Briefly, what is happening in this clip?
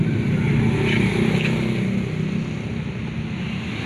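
Steady rumble of passing road traffic.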